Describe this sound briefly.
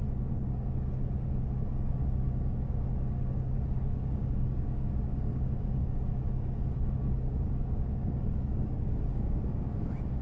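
Inside a MAN Lion's City A20 NL city bus on the move: the engine runs at a steady pitch under constant road and tyre noise.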